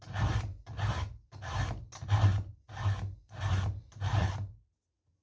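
Round file rasping through a chainsaw chain's cutter tooth in smooth, light strokes, about two a second, to sharpen it; the strokes stop about four and a half seconds in, and a short sharp click follows near the end.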